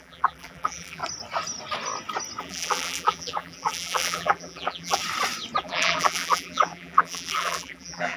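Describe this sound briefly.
Flock of Aseel and Shamo gamefowl clucking softly while pecking at feed on gravel, with a quick, uneven run of pecking clicks.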